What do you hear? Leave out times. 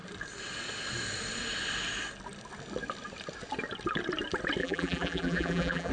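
Underwater sound of scuba diving.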